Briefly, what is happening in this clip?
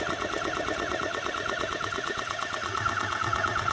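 Airsoft M60 light machine gun replica firing long full-auto bursts, a rapid, even mechanical rattle of shots.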